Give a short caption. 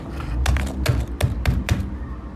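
Wheat biscuits being crushed in a hand-cranked metal meat grinder: a steady dry crunching and scraping as the auger grinds them down.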